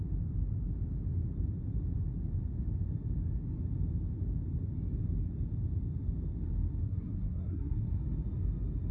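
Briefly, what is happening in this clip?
Cabin noise inside a jet airliner descending to land with flaps extended: a steady rumble of engines and airflow, with a thin steady whine running through it.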